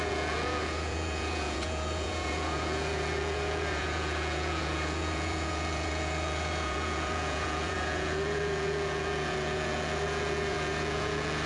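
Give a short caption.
John Deere 1025R compact tractor's three-cylinder diesel engine running steadily.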